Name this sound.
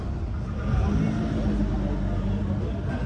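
car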